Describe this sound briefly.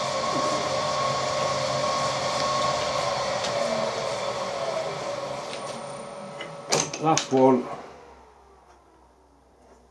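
Turret milling machine running, its cutter taking a flat on a brass hex held in the vise.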